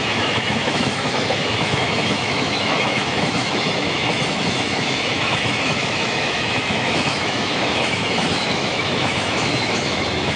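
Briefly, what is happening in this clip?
Container flatcars of a JR Freight train rolling past close by: a steady loud rumble and clatter of steel wheels on the rails, with a thin high squeal from the wheels running through it.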